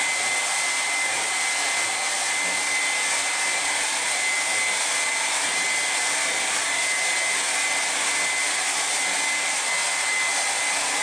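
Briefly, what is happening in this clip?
Hand-held hair dryer running steadily.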